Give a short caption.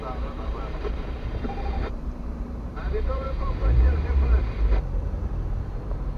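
Low rumble of a car's engine and road noise heard from inside the cabin as the car creeps forward in slow traffic, swelling a few times as it moves off. Stretches of muffled talk come and go over it.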